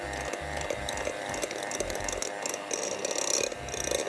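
Electric hand mixer running steadily, its beaters churning a thick chocolate cupcake batter in a glass bowl and clicking against the glass.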